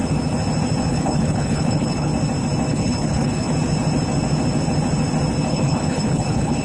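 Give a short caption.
Front-loading washing machine humming steadily and evenly while its drum stands still with water in it, typical of the drain pump running ahead of the spin.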